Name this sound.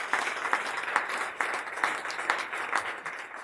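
applause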